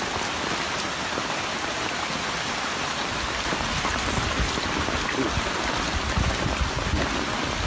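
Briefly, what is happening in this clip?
Steady rain falling on shallow muddy water and wet leaves, a continuous patter.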